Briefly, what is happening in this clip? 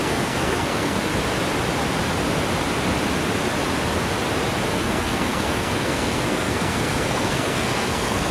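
Steady rush of falling water from a pond waterfall, with no distinct events.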